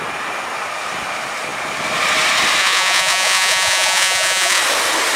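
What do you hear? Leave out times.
PKP Intercity EP07P electric locomotive running light.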